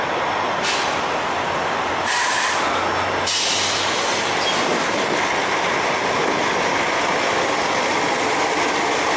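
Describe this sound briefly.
Steady noise of semi trucks in a truck stop lot.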